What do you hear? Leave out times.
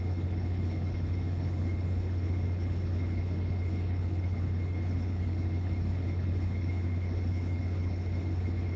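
Offshore oil and gas installation with its flare boom burning: a loud, unchanging low rumble with a constant hum and thin steady high whines above it.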